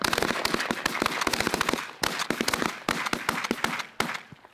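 A rapid barrage of shotgun fire from several hunters shooting at once, with many overlapping shots that die away about four seconds in.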